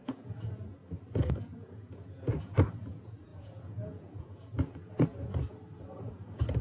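Irregular clicks of a computer mouse and keyboard, about a dozen sharp taps spread unevenly, over a faint low background hum.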